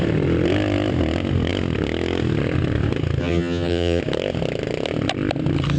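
Dirt-bike engines running and revving, the pitch rising and falling as the bikes work up a steep, rutted dirt climb. A few sharp knocks come about five and a half seconds in.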